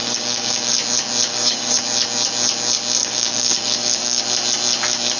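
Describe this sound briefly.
High-voltage arc from a neon sign transformer climbing between two wire leads in a Jacob's ladder. It gives a steady electrical hum with a rapid, even crackle.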